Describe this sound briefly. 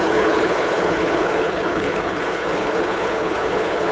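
Tractor engine running steadily on the move, heard close from on board the tractor itself.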